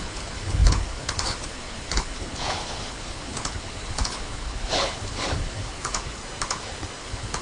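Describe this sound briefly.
Computer mouse buttons clicking: scattered single clicks and quick double clicks, over a faint steady background hiss.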